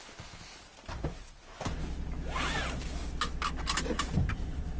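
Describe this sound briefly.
Keys jangling, with small clicks and knocks of handling.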